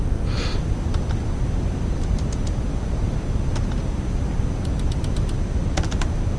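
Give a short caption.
A young mockingbird's feet pressing and clicking laptop keys as it steps about on the keyboard: small scattered groups of light clicks.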